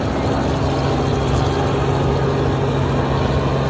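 Helicopter idling on the ground, a steady engine drone with a constant low hum that strengthens a little about one and a half seconds in.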